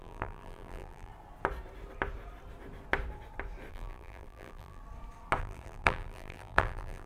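Chalk writing on a chalkboard: scratchy strokes with about eight sharp taps as the chalk strikes the board, spaced unevenly.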